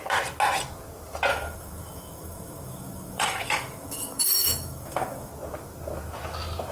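A utensil knocking and scraping against a non-stick waffle maker and a serving tray as cooked waffles are lifted out and set down: a few light clicks and knocks, the loudest a short metallic clink that rings briefly about four and a half seconds in.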